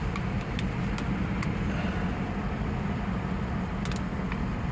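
A person chewing a chicken fajita pita with small wet mouth clicks now and then, over a steady low hum in a vehicle cabin.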